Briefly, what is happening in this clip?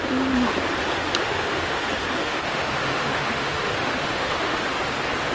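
Steady rushing of a shallow river flowing over stones, with a few faint sharp clicks.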